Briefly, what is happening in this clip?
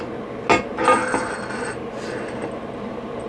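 Metallic clinks and taps as an Evinrude outboard's prop shaft and gear assembly is slid into the lower unit gearcase.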